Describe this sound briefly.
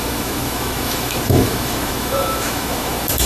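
Sharp computer-mouse clicks at a trading desk.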